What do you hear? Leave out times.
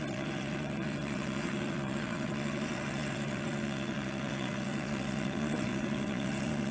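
Robinson R44 helicopter's six-cylinder Lycoming piston engine running steadily at low power during start-up, while the main rotor turns up from a slow spin.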